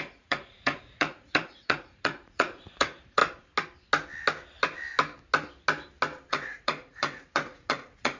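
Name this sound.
hammer and chisel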